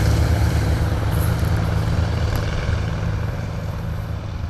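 Light propeller plane's engine droning steadily in flight, fading out gradually.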